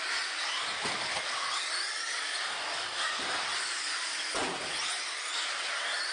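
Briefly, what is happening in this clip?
Team Associated B44 1/10 electric four-wheel-drive buggies running on a carpet track: a high motor and drivetrain whine that rises and falls with the throttle, over tyre noise.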